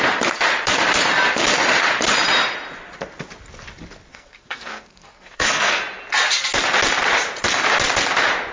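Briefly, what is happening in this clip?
Strings of rapid gunshots from practical-shooting (IPSC) competition firing, sharp cracks in quick groups with short pauses between them, each shot trailing a long echo off the range walls.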